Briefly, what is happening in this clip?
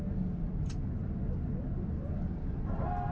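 Steady low rumble inside the cabin of an Airbus A350-900 taxiing.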